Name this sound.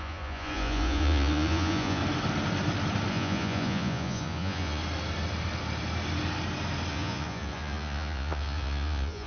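motor grader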